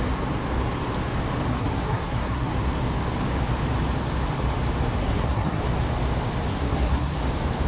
Berlin Wall of Sound, rudow alt-glienicke above highway tunnel artificial nature reserve 080909